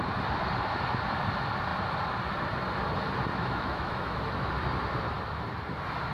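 Steady jet noise from a Dassault Falcon 7X's three turbofan engines as the business jet rolls out on the runway just after landing, with a low rumble underneath.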